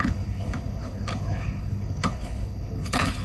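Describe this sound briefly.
Scattered clicks and knocks of parts and tools being handled while a Honda GX50 brush cutter engine's carburetor and intake are fitted back on.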